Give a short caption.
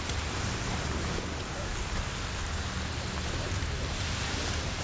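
Wind buffeting the microphone.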